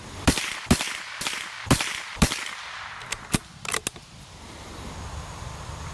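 A .22LR bolt-action rifle (Tikka T1X) firing CCI AR Tactical rounds: five sharp shots about half a second apart in the first two and a half seconds, then a few fainter cracks between three and four seconds in.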